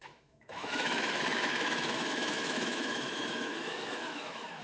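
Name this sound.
electric motor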